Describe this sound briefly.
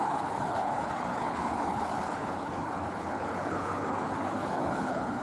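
Road traffic: a steady rush of cars going by, swelling and fading as vehicles pass.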